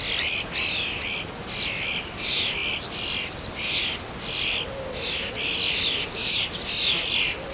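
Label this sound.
birds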